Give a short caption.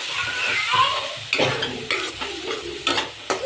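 A spatula stirring wet spice masala in hot oil in a metal kadai: the masala sizzles.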